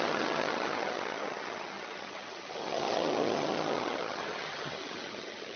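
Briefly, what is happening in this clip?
Wind buffeting the microphone and water rushing past the hull of a rigid inflatable boat under way at speed, a steady roar of noise that swells and eases several times.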